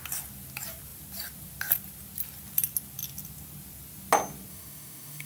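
Small metal parts of a disassembled E61 brew group being handled and set down on a wooden table: scattered light clicks and clinks, with one sharper knock about four seconds in, over a steady low hum.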